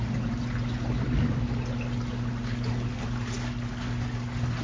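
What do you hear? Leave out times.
Small top-loading washing machine humming steadily, with water sloshing and splashing in the tub as a garment is dunked by hand.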